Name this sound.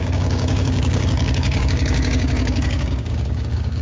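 dragster engine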